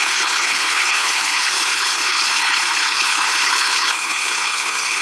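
Bosch PBH 2100 SRE corded SDS rotary hammer drilling a 12 mm bit into concrete, running steadily. The sound shifts slightly about four seconds in, where the pressure on the drill goes from light to medium.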